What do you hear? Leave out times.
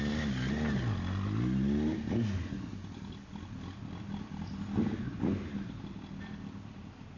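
Suzuki Katana GSX1100S's air-cooled inline-four breathing through a hand-bent 4-into-1 collector exhaust.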